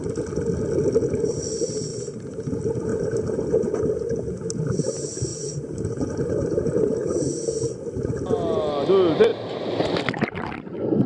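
Underwater bubbling and rumbling, with a short hiss about every three seconds. Near the end it turns into swirling bubbles and a few splashes.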